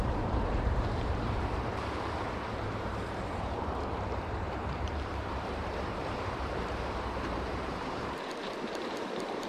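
Shallow mountain river rushing over rocks, a steady hiss of moving water, with a low wind rumble on the microphone that drops away about eight seconds in.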